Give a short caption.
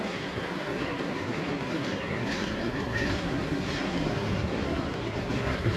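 Steady low rumble of wind on the microphone and bicycle tyres rolling on asphalt while riding, with a few faint short high chirps.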